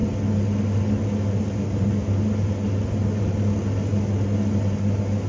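Steady low electrical hum of a running motor, with a soft even rush of moving air behind it.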